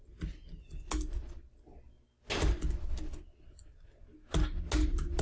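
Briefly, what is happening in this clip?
Typing on a computer keyboard: a run of irregular key clicks as a search phrase is typed, with a few louder knocks among them.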